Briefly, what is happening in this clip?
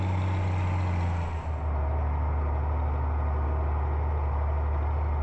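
Oliver 1650 diesel tractor engine running steadily at a low drone.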